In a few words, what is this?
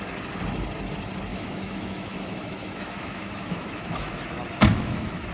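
car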